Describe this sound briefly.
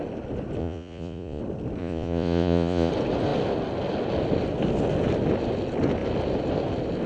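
Wind rushing over a helmet-mounted camera's microphone, mixed with the rolling noise of a mountain bike's tyres on a dirt trail during a descent.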